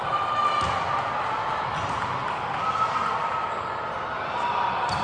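Echoing background din of a volleyball gym between rallies: indistinct voices of players and spectators, with a few sharp thumps of balls bouncing on the hard court floor.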